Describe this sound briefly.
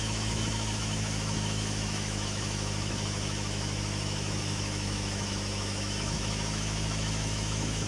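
Tour boat's engine running steadily under way, a constant low drone with water rushing past the hull.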